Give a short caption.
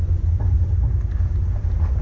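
Steady low rumble of a four-wheel-drive vehicle crawling over a rough, rocky trail, heard from inside the cab.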